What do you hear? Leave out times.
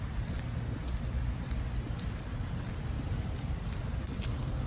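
Wind rumbling on a phone's microphone, with a light crackling rustle and a few faint clicks.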